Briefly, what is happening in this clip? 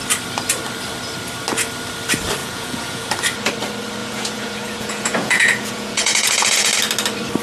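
Hand bricklaying: hollow fired-clay bricks clinking and knocking as they are handled and set in mortar, and a steel trowel scraping and tapping, in irregular bursts of quick clicks. A faint steady hum sits underneath.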